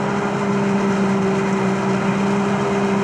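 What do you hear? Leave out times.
Claas Jaguar self-propelled forage harvester and silage trucks working side by side in standing corn: a continuous machine drone with a steady low hum.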